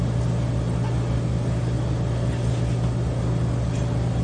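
Steady low electrical hum at one unchanging pitch, with fainter hum above and below it, and nothing else standing out.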